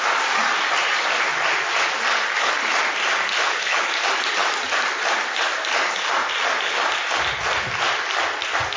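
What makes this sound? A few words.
applause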